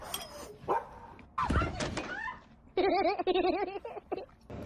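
Samoyed dog vocalizing: a loud, short, yelp-like call about two seconds in, then a wavering, warbling whine lasting about a second.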